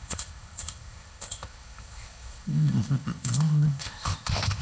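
Computer keyboard typing: a quick run of keystrokes near the end, after a few scattered faint clicks earlier on.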